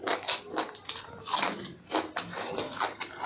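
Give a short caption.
Close-up wet chewing and lip-smacking of a mouthful of pork curry and rice, with fingers squishing rice on the plate.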